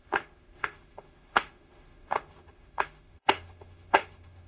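S'more-shaped silicone pop-it fidget toy having its bubbles pressed one after another along a row: a string of about eight sharp pops, roughly one every half second.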